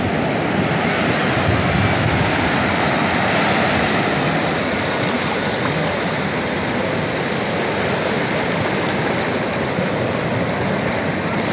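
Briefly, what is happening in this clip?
Small ocean waves breaking and washing up a flat sandy shore: a steady surf noise.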